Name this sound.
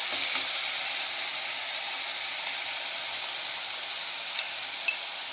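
frying onions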